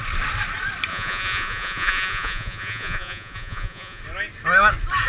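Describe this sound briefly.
Water sloshing and splashing around a body-worn camera as the wearer swims through the loch.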